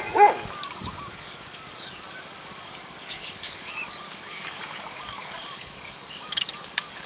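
Two short, loud animal calls in quick succession near the start, then a faint outdoor background with a few sharp clicks near the end.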